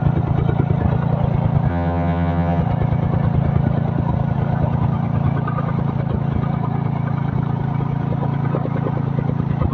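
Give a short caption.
Gasoline tamping rammer running, its small engine humming steadily under rapid, repeated thumps of the foot plate pounding loose soil.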